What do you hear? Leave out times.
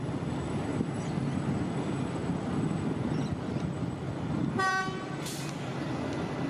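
Queensland Rail electric multiple-unit train.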